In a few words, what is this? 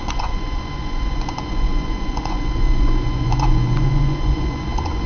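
computer mouse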